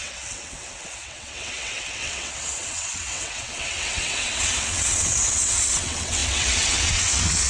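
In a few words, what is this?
steam locomotive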